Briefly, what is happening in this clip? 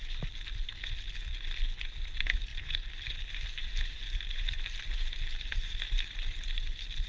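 Mountain bike tyres rolling steadily over a gravel and leaf-covered track: a continuous crackling hiss peppered with small clicks and rattles, with a low rumble underneath, picked up by a chest-mounted GoPro.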